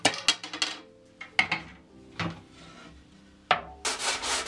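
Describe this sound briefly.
Wood being hand-sanded in quick, even back-and-forth strokes, most likely the limbs of an Osage orange selfbow during fine tillering.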